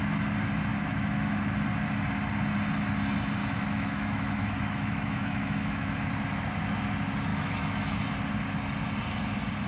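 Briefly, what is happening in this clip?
Engine of a self-propelled windrower running steadily under load as it mows guinea grass, a constant low hum that fades gradually as the machine moves away.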